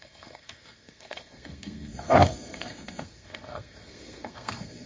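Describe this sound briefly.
Irregular small metal clicks and taps of a hook tool prying at pinched-on spade terminal connectors on a battery.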